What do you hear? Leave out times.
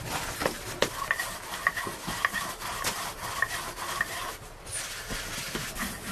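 Wood fire crackling and popping in a tandoor under a loud hiss, with sharp clicks.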